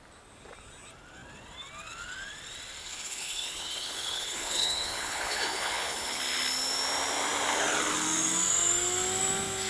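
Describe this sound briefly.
OXY 4 electric RC helicopter with a Scorpion brushless motor spooling up.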